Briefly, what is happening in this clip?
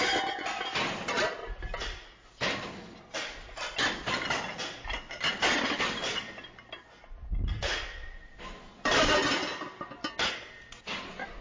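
Dense, irregular metallic clanking and clinking, like many hard knocks in quick succession.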